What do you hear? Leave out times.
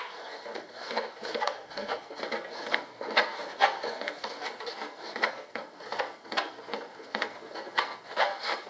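Small metal hardware and a hand tool clicking, clinking and scraping against each other as a landing-gear leg is fastened into a model jet's wing.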